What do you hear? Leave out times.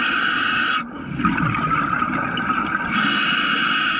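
A diver breathing underwater.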